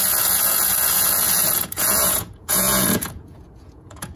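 Ratchet wrench spun quickly on a 10 mm nut at a car battery terminal clamp, giving a fast, continuous clicking buzz. It stops about two seconds in, then comes in two short bursts before going quiet.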